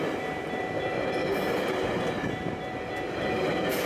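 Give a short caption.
A commuter train's horn sounds a held chord as the locomotive approaches.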